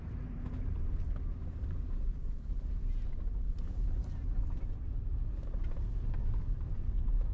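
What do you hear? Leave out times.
Nissan Patrol's 5.6-litre petrol V8 and the drive heard from inside the cabin while driving.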